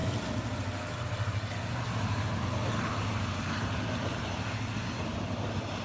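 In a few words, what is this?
train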